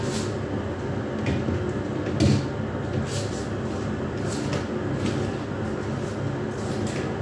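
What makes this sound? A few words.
knock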